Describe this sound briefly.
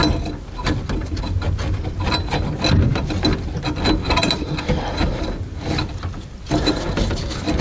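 Irregular clicks, rattles and scraping of the 1972 Chevy C10's old dash wiring harness and its plastic connectors being tugged and worked loose under the dashboard.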